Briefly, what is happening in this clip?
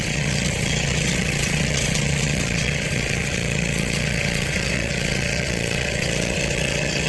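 The small engine of a 1973 Snapper snowblower running steadily, clearing snow.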